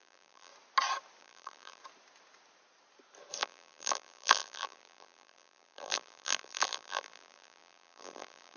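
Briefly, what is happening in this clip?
Knife slicing an onion on a wooden cutting board.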